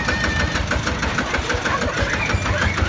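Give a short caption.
Kubota walking tractor's single-cylinder diesel engine running with a steady, rapid chug while the tractor drives forward.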